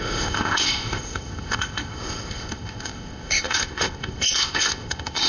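Scattered metallic clicks and clinks of a hand wrench working the bottom bolts of a supercharger mount on an engine block, with small quick runs of clicks in the second half.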